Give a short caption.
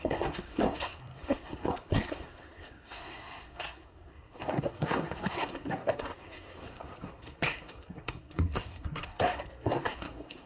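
Hand-work noises at a refrigerator's compressor compartment: irregular clicks, taps and knocks of pliers and metal parts.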